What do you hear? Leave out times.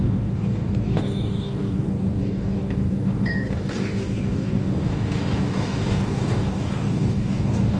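Steady engine drone of heavy scrapyard machinery running, with a few sharp metallic clinks and knocks scattered through it.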